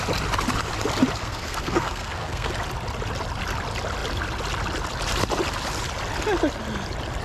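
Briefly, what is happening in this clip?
Steady rush of river water with wind noise on the microphone.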